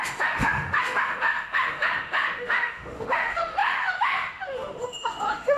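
Small puppy barking in rapid high-pitched yips, about three a second.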